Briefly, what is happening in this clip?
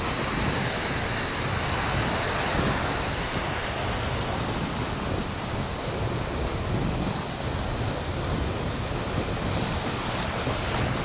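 Surf breaking and washing in close around the wading angler, with wind buffeting the microphone in a steady low rumble.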